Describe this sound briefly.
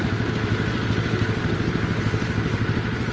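Farm tractor engine running at a steady speed, with scattered light clicks and crackles.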